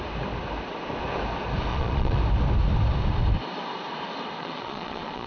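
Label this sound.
wind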